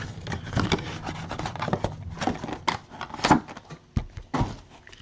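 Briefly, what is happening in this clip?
Plastic wrapping on baseball card packs and a shrink-wrapped card box crinkling and crackling as they are handled, with irregular light knocks of cardboard against the table.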